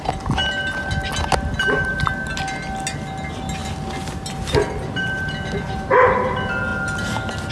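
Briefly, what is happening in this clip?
Wind chimes ringing, several held tones at different pitches overlapping. A black Labrador's chewing and tearing at a rag-strip rope toy adds scattered clicks and scuffs, with a few short louder sounds.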